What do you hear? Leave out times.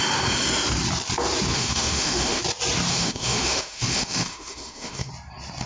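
Handwriting: a pen scratching and rubbing across a writing surface in short strokes, with small clicks and taps between them.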